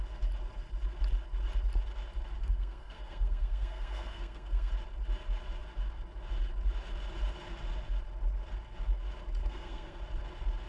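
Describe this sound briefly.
Trail dirt bike's engine running while riding over rough ground, its pitch rising and falling, under a heavy, unsteady low rumble.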